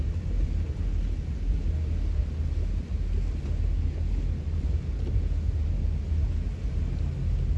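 Steady low rumble of a motor cruiser under way, with wind buffeting the microphone.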